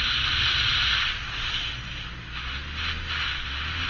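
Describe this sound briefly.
Arctic Cat Z1 Turbo snowmobile's 1,056cc turbocharged four-stroke engine under way, its pitch rising and falling as the throttle is worked.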